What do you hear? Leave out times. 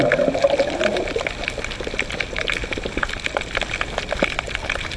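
Water heard underwater.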